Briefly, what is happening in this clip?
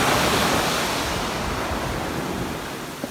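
Small ocean waves breaking and washing up a sandy beach.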